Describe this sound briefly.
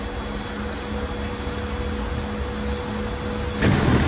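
POWERSMART 80V battery two-stage snowblower running as it clears slushy snow, with a steady electric motor whine broken by short loud surges.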